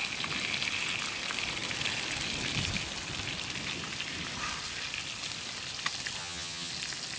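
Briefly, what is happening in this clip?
Chicken gizzards sizzling in a hot pan: a steady hiss.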